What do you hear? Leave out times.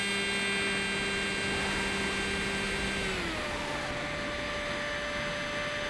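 Electric motor and propeller of a Skywalker FPV plane, heard close up from on board. The whine rises quickly as it is throttled up for takeoff and holds at high power.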